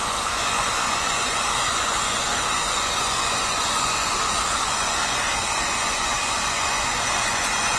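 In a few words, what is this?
heat gun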